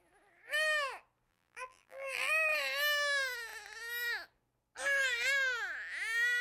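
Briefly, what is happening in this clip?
Infant crying: a string of cries, each rising and falling in pitch, broken by short catches of breath.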